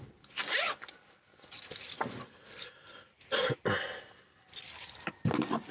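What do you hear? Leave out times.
A bunch of keys on a keyring jangling and clinking in the hands in short, irregular bursts as they are sorted through, mixed with handling scrapes.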